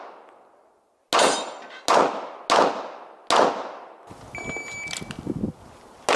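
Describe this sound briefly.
Pistol fired in rapid strings of two to five shots with short pauses between strings, each shot trailing off in a short echo.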